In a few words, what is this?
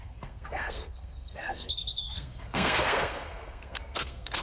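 rifle shot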